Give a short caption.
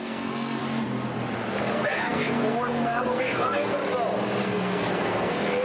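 Dirt-track race car engines running as the cars circle the oval, with people's voices over them.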